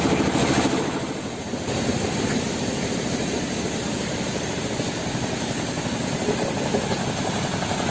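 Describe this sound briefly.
Stone-crushing plant running: a jaw crusher and its rotating wire-mesh trommel screen make a steady, loud mechanical din with a hum underneath.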